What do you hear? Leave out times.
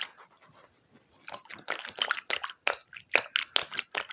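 Crunching, crackling handling noise from hands squeezing and turning soft squishy toys right at the phone's microphone.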